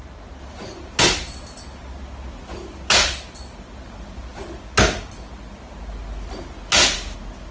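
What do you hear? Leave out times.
Bo shuriken thrown one after another into a target board, each hitting with a sharp thunk that rings briefly.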